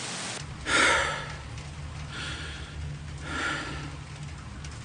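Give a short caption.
A man breathing heavily.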